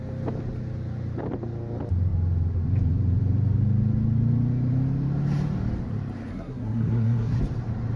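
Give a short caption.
A 2003 Subaru WRX's turbocharged flat-four engine heard from inside the cabin as the car accelerates.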